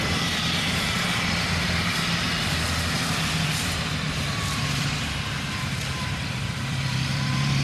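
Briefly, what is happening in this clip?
Yanmar AW82V combine harvester's diesel engine and threshing machinery running hard while cutting rice: a steady engine hum under a high whirring rush.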